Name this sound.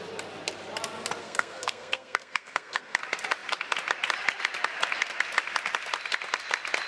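applause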